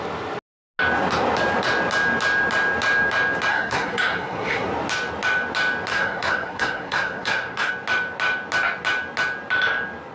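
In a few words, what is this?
hammer and anvil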